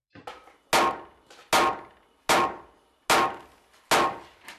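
Steady hammering: six hard blows a little under a second apart, each ringing briefly, some with a light tap just before.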